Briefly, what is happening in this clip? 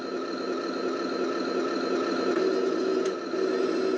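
Heng Long 1/16 Leopard 2A6 RC tank switched on and running, its onboard sound unit playing a steady simulated tank engine through its small speaker.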